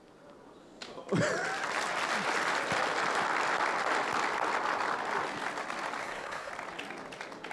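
Audience applauding: after a brief hush the clapping starts about a second in and slowly dies away, with a few loud single claps near the middle.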